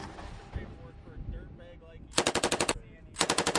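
Belt-fed machine gun firing two short bursts of rapid shots, the first about two seconds in and the second about half a second after it, each lasting well under a second.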